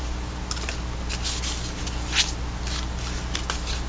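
Paper scraps rustling and sliding as hands leaf through a stack of papers in a cardboard box: a few short, separate rustles over a low steady hum.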